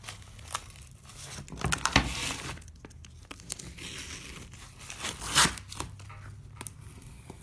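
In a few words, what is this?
paper peeling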